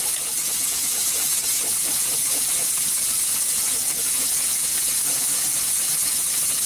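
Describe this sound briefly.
Steam hissing steadily from the jets of a brass Hero's engine (aeolipile) as its sphere spins at about 4,200 rpm, with a few faint clicks.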